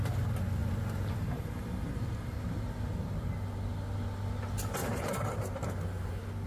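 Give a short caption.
Vehicle engines and clatter on a rough dirt road.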